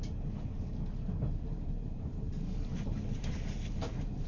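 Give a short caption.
JR 183 series electric limited express train running at speed, heard from inside the passenger car: a steady low rumble of wheels on rails with scattered sharp clicks.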